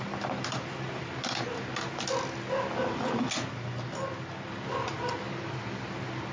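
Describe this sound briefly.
Scattered sharp plastic clicks and rattles as wire connectors are pulled and a rice cooker's touch-panel circuit board is worked loose.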